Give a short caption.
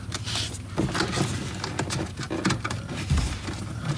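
Rubber vent hoses being handled and routed through a side-by-side's engine bay: scattered rustling and rubbing with light, irregular clicks of hoses against plastic and metal parts.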